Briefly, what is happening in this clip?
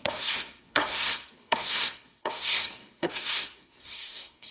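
Hand plane shaving wood.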